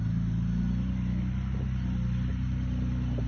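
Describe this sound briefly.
Heavy diesel engine of construction machinery running steadily and loud.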